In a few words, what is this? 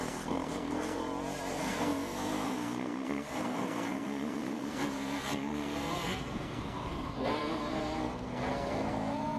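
dirt bike engine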